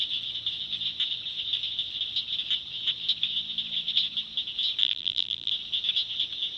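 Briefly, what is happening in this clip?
Dense chorus of frogs calling: a continuous high-pitched mass of rapid clicking, trilling calls.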